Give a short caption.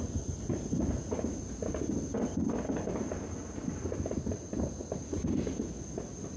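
Fireworks and firecrackers popping and banging irregularly and almost without pause, a few bangs louder than the rest.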